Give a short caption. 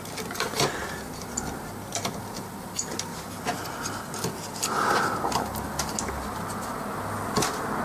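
Scattered light clicks and taps of hands handling a small circuit board and pressing an LCD display module onto it.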